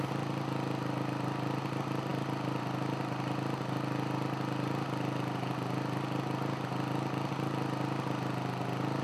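2009 Honda CRF450R's single-cylinder four-stroke engine idling steadily.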